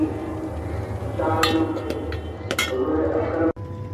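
Kitchenware clinking while ingredients and dishes are handled: a few sharp, ringing clinks, one about one and a half seconds in and a pair about a second later. Near the end the sound cuts off abruptly to a steady hum.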